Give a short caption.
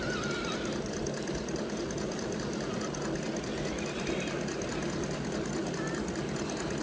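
Small electric motor and gearbox of a scale RC crawler whining as it creeps over grass and leaves.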